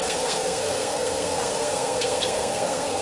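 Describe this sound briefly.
Steady rushing noise of a gas wok burner with liquid boiling and bubbling in the wok, and a few light clinks of spoon and ladle against bowls.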